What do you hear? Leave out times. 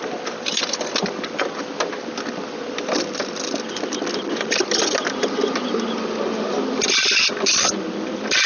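Workshop handling sounds: tools and metal parts clicking, clattering and knocking as the lathe's motor mount and drive belt are worked on by hand.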